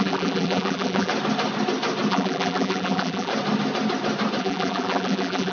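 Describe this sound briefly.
Powerline 6/1 Listeroid single-cylinder diesel engine running steadily. Its generator head, which is not bolted down, is rattling and knocking, while the engine itself is not knocking; the set is still shaking even with both flywheels balanced.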